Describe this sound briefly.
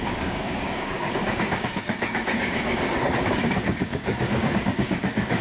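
Indian Railways train running on the track.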